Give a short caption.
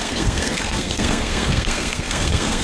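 Mountain bike rolling along a dirt singletrack: wind buffeting the microphone with a low rumble, tyres running over dirt, and a few small clicks and rattles from the bike.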